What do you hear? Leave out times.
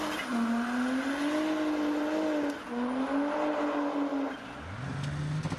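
Turbocharged cars doing burnouts, first a Volvo 740: the engine is held high in the revs.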